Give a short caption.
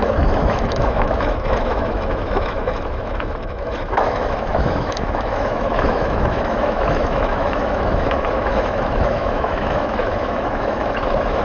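Bicycle rolling along a gravel dirt track: a steady crunching, rattling noise from the tyres on the gravel and the shaken bike, with low rumbles and a few sharp clicks or knocks.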